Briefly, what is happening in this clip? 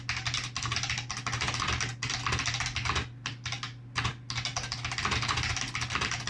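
Fast typing on an Elektronika MS 7004, a Soviet capacitive buckling-spring keyboard modelled on the IBM Model F: quick runs of keystrokes, each key sounding a little different from the next because the switches are inconsistent.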